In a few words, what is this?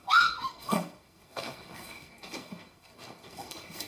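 puppy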